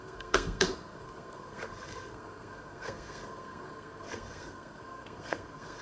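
Small kitchen knife cutting a raw peeled potato into wedges over a wooden cutting board. Two sharp knocks come about half a second in, then a soft cut roughly every second.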